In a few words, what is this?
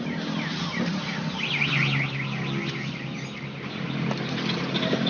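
hammer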